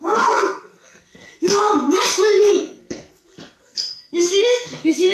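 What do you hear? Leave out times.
Children's voices shouting and chattering in short bursts.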